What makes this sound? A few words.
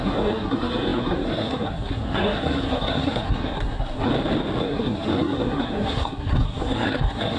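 wind and snowboard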